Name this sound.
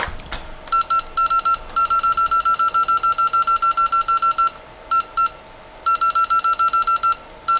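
rework station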